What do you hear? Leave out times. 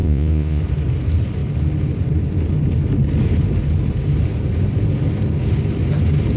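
Steady in-cabin noise of a car driving on a wet road: a low engine and tyre rumble with the hiss of tyres on wet tarmac and rain.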